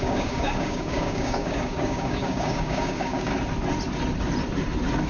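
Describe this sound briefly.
Heavy knife cutting through seer fish steaks on a wooden chopping block, with repeated knocks of the blade, over a steady loud rumble.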